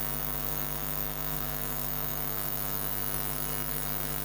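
Steady low electrical mains hum with a string of higher overtones, unchanging throughout.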